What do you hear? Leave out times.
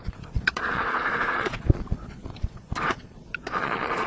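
Precision Matthews PM-1127 metal lathe running in short bursts with a steady gear whine.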